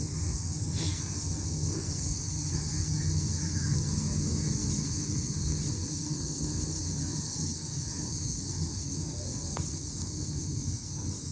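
Insects droning steadily in a high pitch over a low outdoor rumble, with a single short sharp click about nine and a half seconds in.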